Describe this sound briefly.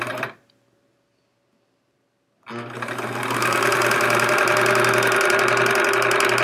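Electric sewing machine stitching.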